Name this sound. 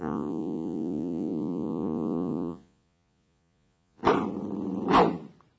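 dog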